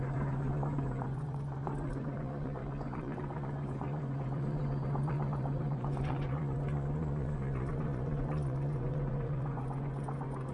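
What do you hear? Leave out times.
Kubota KX057-4 mini excavator's diesel engine running steadily as the machine travels on its tracks, with a constant low drone and frequent clicking and clattering throughout.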